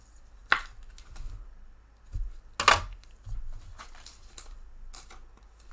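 Trading cards being handled: a handful of short, sharp taps and rustles as cards and packs are moved and set down, the loudest about three seconds in, over a faint low hum.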